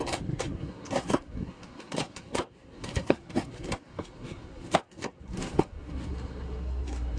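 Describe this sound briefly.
Chinese cleaver chopping crisp toasted bread (crostini) on a bamboo cutting board: a run of irregular sharp knocks and crunches.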